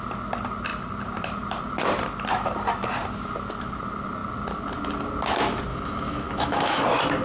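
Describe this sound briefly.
Cardboard toy box being handled and opened by hand.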